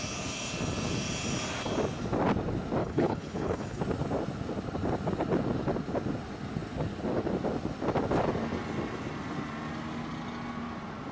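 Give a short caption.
C-17 Globemaster III jet engines (Pratt & Whitney F117 turbofans) running.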